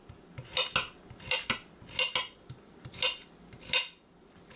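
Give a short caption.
Chef's knife chopping carrots on a cutting board.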